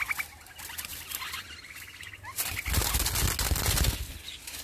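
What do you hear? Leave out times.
Nestlings begging with rapid, buzzy chirping calls in repeated short bursts.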